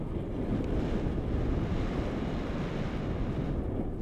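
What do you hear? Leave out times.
Wind buffeting an action camera's microphone in a tandem paraglider's airflow.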